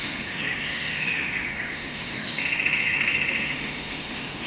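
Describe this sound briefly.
Countryside ambience of birds calling, with short falling calls, over a steady high-pitched insect drone.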